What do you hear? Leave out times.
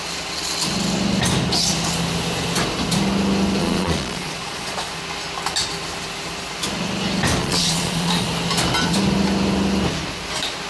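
Hydraulic beading press forming the rims of stainless steel bowls.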